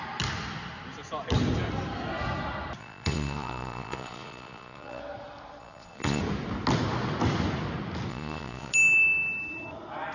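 Basketball bouncing on a sports-hall floor, dribbled in irregular thumps that ring around the hall. A short, steady high tone sounds about a second before the end.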